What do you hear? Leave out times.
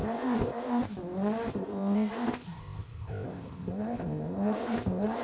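Nissan S13's 600 whp SR20 four-cylinder engine revving hard in quick rising sweeps.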